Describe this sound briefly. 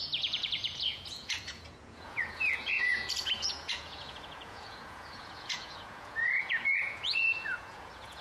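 Songbirds singing.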